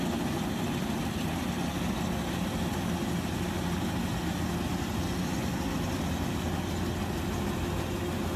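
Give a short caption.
Kubota DC-105X combine harvester's diesel engine running steadily at a constant speed, with an even clatter of machinery over its low note.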